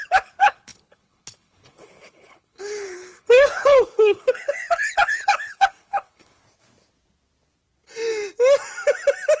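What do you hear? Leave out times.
A man's uncontrollable fit of laughter in rapid, high-pitched ha-ha pulses with gasps. It comes in three bouts, with short breathless pauses between them. It is a fake laugh that has turned into real laughter he cannot stop.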